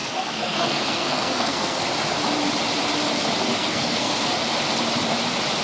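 Small waterfall pouring over boulders into a rock pool: a steady, unbroken rush of falling and splashing water.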